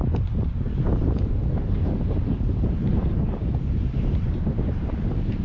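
Wind buffeting the camera microphone: a steady, gusting low rumble with a few faint irregular clicks over it.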